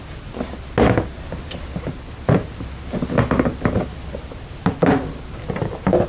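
Clear plastic storage boxes knocking and clattering as they are handled, separated and set down on a table: a string of sharp, irregular knocks, the loudest about one and five seconds in.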